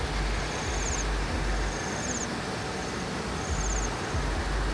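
An insect chirping in short, high-pitched pulsed trills, three of them, about a second and a half apart, over a steady low rumble and a soft outdoor hiss.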